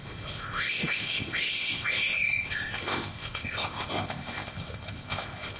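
A string of short, high-pitched animal squeaks and chirps, loudest around one and a half seconds in, then thinning to light clicks and rustling.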